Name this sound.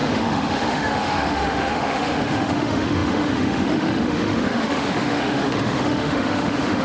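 freight train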